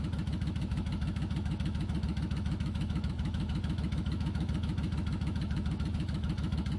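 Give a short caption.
2008 Yamaha V Star 1100 Classic's air-cooled V-twin running through Jardine Rumblers drag pipe slip-on exhausts. It gives a quick blip.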